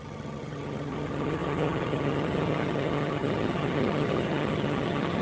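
Cessna A150 Aerobat's four-cylinder piston engine and propeller droning steadily, heard inside the cockpit. The drone grows louder over the first second and a half, then holds an even pitch.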